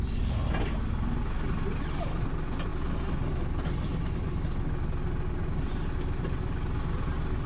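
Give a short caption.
Scania OmniLink city bus heard from inside while riding: a steady diesel engine drone with road noise.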